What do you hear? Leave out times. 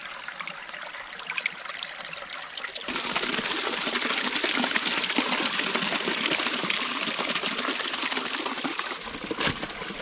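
Small forest stream trickling and splashing over mossy rocks in a little cascade, a steady rush of water.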